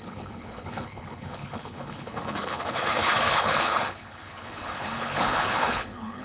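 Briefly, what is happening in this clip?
Bean-to-cup coffee machine running a cycle.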